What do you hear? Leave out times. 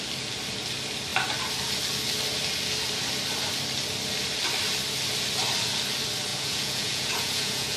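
Diced vegetables, including bell peppers and mushrooms, sizzling steadily in a frying pan while a spatula stirs them.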